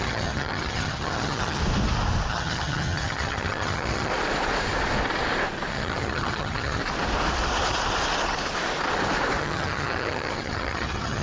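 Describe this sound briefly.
Skis sliding and scraping over snow, with wind rushing over the camera microphone; the noise swells and eases as the run goes on.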